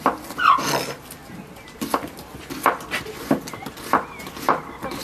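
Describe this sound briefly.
Kitchen knife slicing a cucumber on a wooden chopping board: a series of sharp, unevenly spaced chops as the blade hits the board.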